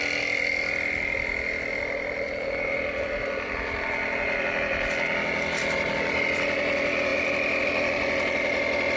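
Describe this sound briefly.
Portable jump starter's built-in 120 psi air compressor running steadily, building pressure toward a 12 psi setting to feed a camp shower.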